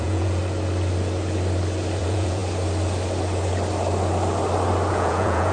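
Ocean waves washing in, the surf hiss swelling toward the end, over a steady low hum. A Tibetan singing bowl's ringing tone fades away during the first half.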